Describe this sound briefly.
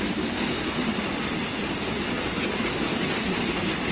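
Freight train of cement tank wagons passing close by at speed.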